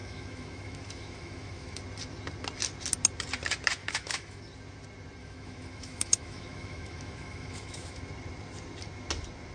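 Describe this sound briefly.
Hand work on a car battery's lead terminal post: a few short bursts of metal scraping and clicking, from a file on the post and a terminal clamp and nut being fitted. A steady low hum runs underneath.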